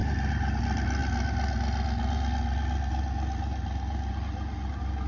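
Car engine and exhaust running steadily at low speed as the car rolls slowly past: a loud deep drone with a steady higher whine above it.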